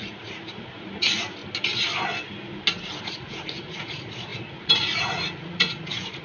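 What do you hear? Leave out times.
Spatula stirring and scraping a thick, wet curry masala in a metal kadai, in repeated strokes with a few knocks against the pan, over faint sizzling and a steady low hum.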